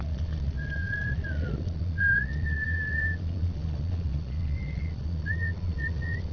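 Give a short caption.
A person whistling a few long notes, some held steady and some sliding up or down in pitch.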